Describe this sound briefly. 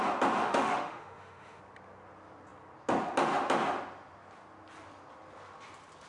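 A rubber mallet tapping a clear plastic golf-cart windshield on its frame supports to shift it and line up the mounting holes.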